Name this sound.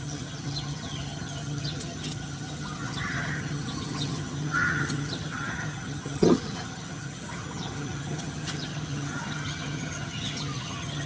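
birds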